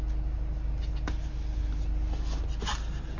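Steady low rumble of a car cabin, with a few light clicks and rubs of plastic-lidded foam juice cups and a straw being handled in the console cup holders, about one and a half seconds in and again near the end.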